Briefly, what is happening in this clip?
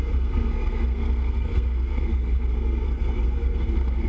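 Motorcycle cruising at highway speed: a steady engine drone under a heavy, constant wind rush on the bike-mounted microphone.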